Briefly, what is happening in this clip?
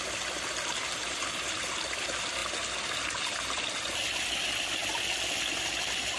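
Irrigation ditch water flowing into a flooded rice paddy, a steady rushing and bubbling of water.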